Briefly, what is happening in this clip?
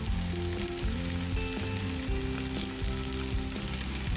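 Hot oil sizzling and crackling in a pot as a tempering of mustard seeds, curry leaves, dried red chillies, garlic and onion fries.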